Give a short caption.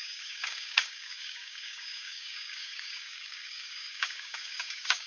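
Knife slicing raw potatoes on a round wooden cutting board: sharp taps as the blade goes through and meets the board, in irregular clusters, over a steady high hiss.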